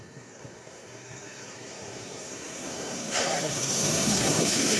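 A Newag Griffin electric locomotive hauling an express passenger train, approaching and running through the station at speed. Its rumble grows steadily louder, with a short horn toot about three seconds in, then the loud rush of the locomotive and coaches passing close by.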